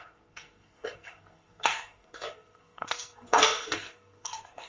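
A string of short scraping and crunching noises: a metal spoon scraping the plate as sambal belacan is scooped onto raw green mango, then crisp bites of the mango, the loudest about three and a half seconds in.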